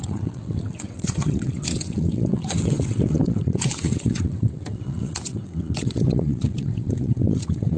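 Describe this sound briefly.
Water slapping and splashing against the hull and outrigger float of a jukung outrigger canoe moving over choppy sea, with many short irregular slaps over a low rumble.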